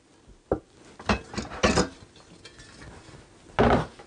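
Steel arms of a full-motion TV wall mount being folded shut, metal parts clinking and clanking against each other in a handful of separate knocks, the loudest two near the end.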